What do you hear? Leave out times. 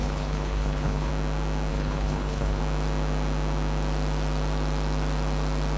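Steady electrical mains hum with its overtones, carried through the sound system.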